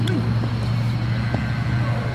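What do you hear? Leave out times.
Children's voices calling out over a steady low hum, with a few sharp knocks of a football being kicked.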